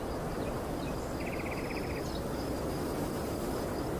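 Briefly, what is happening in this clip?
Open-field ambience: a steady background hiss under a continuous high-pitched insect trill.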